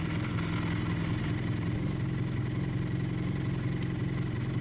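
Honda VF1000's V4 motorcycle engine idling steadily, just after being started.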